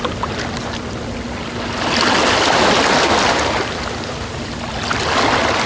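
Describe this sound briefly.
Ocean surf.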